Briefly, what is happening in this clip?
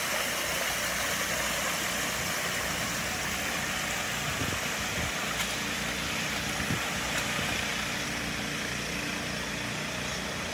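An engine running steadily at idle.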